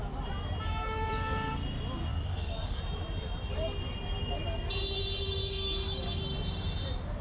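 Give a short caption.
Street traffic of auto-rickshaws and cars with a steady low rumble, and vehicle horns honking several times.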